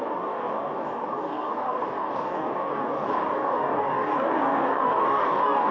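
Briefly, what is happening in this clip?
Electric locomotive hauling a freight train of hopper wagons as it approaches, the running noise of wheels and train getting steadily louder.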